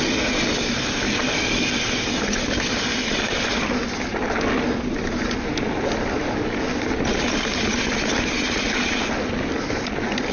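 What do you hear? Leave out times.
Mountain bike (an Ibis Ripley 29er) riding over a rough dirt trail: steady tyre roar, chain and frame rattle, and wind noise.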